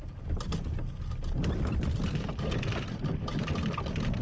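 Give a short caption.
Boat running on the water, with wind buffeting the microphone in gusts.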